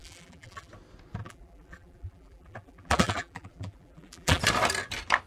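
Flat-blade screwdriver prying at the snap-fit tabs of the Dyson V8 battery pack's plastic cell holder: scattered light clicks, then two bursts of plastic clicking and cracking, about three seconds in and again about four and a half seconds in.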